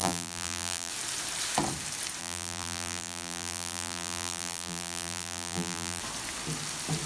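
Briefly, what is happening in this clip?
Chopped onion, cabbage, tomato and green chilli sizzling in oil in a pan as they are sautéed until soft, with a steady hiss.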